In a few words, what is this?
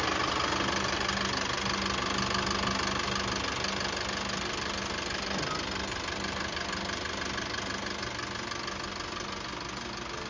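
truck engine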